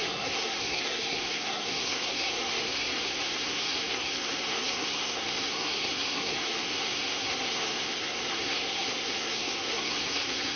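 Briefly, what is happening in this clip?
Plasma torch of a CNC pipe profile cutting machine cutting through a steel pipe: a loud, steady hiss of the cutting arc and its gas jet, unbroken throughout.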